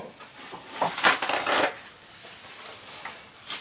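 Kitchen paper towel rustling and crinkling as a hand handles it, in a burst about a second in and another near the end.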